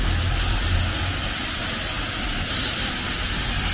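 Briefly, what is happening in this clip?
Steady outdoor background noise, an even hiss with a low rumble that rises and falls.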